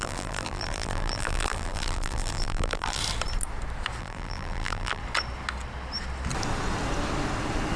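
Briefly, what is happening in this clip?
Handling noise from a Bosch GAS 18V-12 MC dust extractor: clicks, knocks and rubbing of its corrugated plastic hose and plastic body as the hose is wound around the unit, over a steady low rumble.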